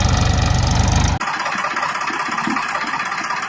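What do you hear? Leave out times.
Diesel tractor engines running steadily.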